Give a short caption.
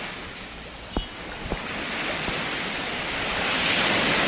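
Small waves breaking and washing up a beach.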